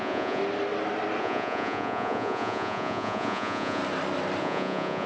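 A pickup truck's engine running hard as it races down a drag strip. The engine note holds steady, with one dip in pitch about halfway through.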